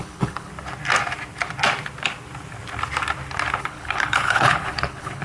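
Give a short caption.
Hands handling a smart band's cardboard box and clear plastic tray.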